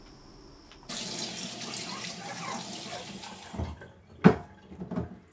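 Kitchen sink tap running, water splashing into the sink for about three seconds before being shut off. Then a sharp knock, the loudest sound, and a couple of lighter clunks.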